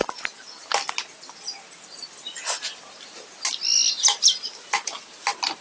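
Scattered sharp clicks and crinkles from a green-screen cloth and a plastic packet being handled, with a few short bird chirps.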